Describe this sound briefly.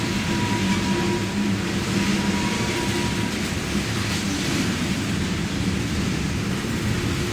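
Grain train rolling past on the rails: a steady low rumble from its cars.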